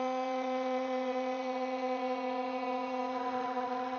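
A football commentator's long drawn-out goal cry, the vowel of "gol" held loud on one steady high note without a break.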